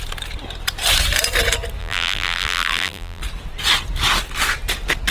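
Scraping and digging in gravelly soil with a small hand tool, with a long scrape about a half to two and a half seconds in, then a series of short clicks and knocks as stones and tool strike each other.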